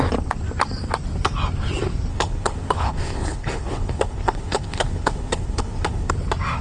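Cooked duck eggshell cracking as it is peeled by hand: a run of small sharp clicks, about three a second.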